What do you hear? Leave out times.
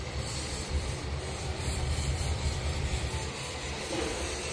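2009 GM 6.0L gasoline V8 running at idle with a steady low hum.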